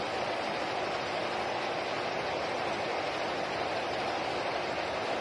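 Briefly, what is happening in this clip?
Richpeace multi-head flat embroidery machine running, its row of heads stitching together in a steady, even mechanical noise with no clear beat.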